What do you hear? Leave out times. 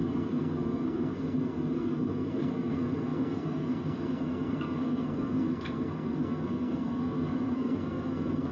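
Hand hammer striking a drift through the hot punched hole on the anvil to enlarge it, in several groups of ringing metal-on-metal blows.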